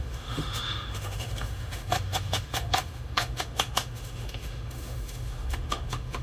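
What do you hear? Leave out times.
Paper being torn and handled by hand to rough up its edges.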